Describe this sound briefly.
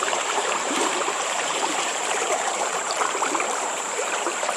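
River current rushing over a shallow riffle: a steady noise of moving water.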